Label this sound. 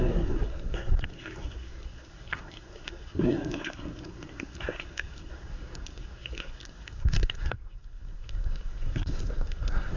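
scuba bubbles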